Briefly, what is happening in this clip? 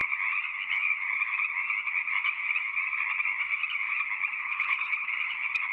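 A dense chorus of tree frogs calling: many overlapping calls merge into one steady, unbroken din, with a higher and a lower layer of pitch.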